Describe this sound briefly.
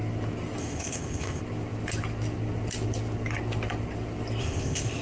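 Scattered small clicks and crackles from picking at and eating fried lobster, over a steady low hum.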